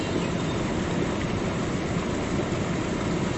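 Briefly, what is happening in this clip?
Waterfall and river water rushing steadily in an even, unbroken roar.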